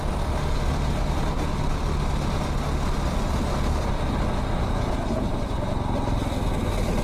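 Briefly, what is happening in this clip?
A 9 hp kart engine running continuously under way, heard from on board, its pitch rising and easing slightly as the kart drives the track.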